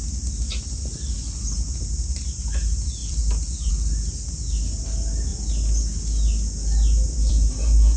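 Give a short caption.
Burning matchsticks crackling with many small quick ticks, against a steady high hiss, with chickens clucking in the background.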